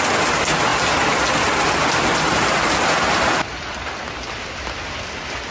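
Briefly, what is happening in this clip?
Heavy rain pouring down steadily.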